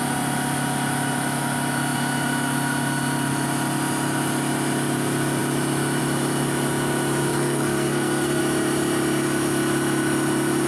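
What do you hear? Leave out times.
Bridge saw's water-cooled diamond blade cutting a granite slab: a steady machine hum with a hiss underneath.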